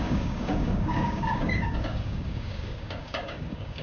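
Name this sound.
truck horn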